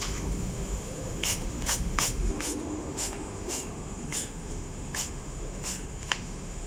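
Trigger spray bottle spritzing liquid onto a rusty metal spatula blade: about a dozen short, quiet sprays at an uneven pace, then a soft knock near the end.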